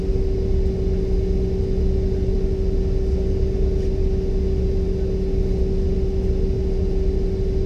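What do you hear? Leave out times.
Steady cabin hum inside a Bombardier CRJ-700 parked at the gate: a low rumble under a constant high-pitched tone.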